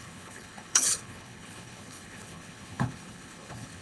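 Chicken and diced potatoes frying in a pan with a low, steady sizzle while a spoon stirs them. The spoon clinks sharply against the pan about a second in and knocks against it again about three seconds in.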